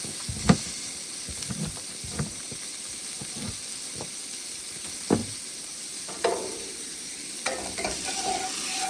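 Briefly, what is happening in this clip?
Diced vegetables sizzling steadily in a cast iron pan on a camp stove. Over it, a knife taps irregularly through a zucchini onto a plastic cutting board.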